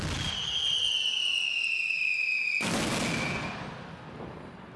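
Fireworks going off: a sudden loud blast and a long high whistle that slides slowly down in pitch, then a second loud blast about three seconds in, fading into a low rumble.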